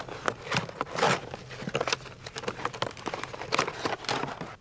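Plastic and cardboard packaging of a Thermacell mosquito repellent being torn open and crinkled by hand: a dense run of crackles and rips that stops abruptly near the end.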